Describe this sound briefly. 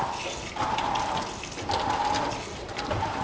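Tap water running into a kitchen sink as a cutting board is washed under it, the sound of the stream breaking off and returning again and again as the board moves through it, with a few light knocks of the board against the sink.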